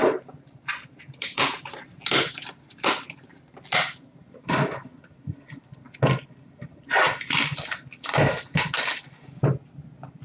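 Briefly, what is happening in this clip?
Hockey card packs and their packaging being opened and handled by hand.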